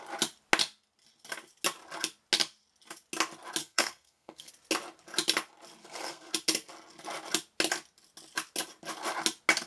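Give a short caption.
Tech Deck fingerboard clattering on a desk and a plastic quarter-pipe ramp: many sharp clicks and clacks of the small wheels, trucks and deck knocking and landing.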